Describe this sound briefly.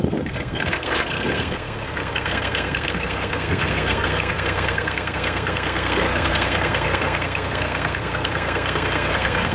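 Old pickup truck's engine idling steadily while it jumps a dead tractor battery.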